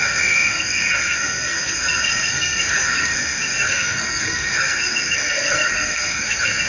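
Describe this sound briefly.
Chorus of insects trilling in steady layered tones.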